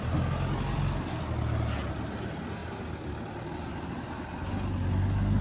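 Diesel engine of a loaded light dump truck running as the truck pulls away slowly, with the engine note growing louder near the end.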